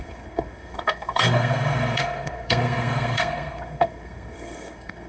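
Electric Niche coffee grinder's motor switched on in two short runs, about a second and just under a second long, each begun and ended with a sharp click. Light rubbing and scraping of the grinder's lid and dosing cup comes in between.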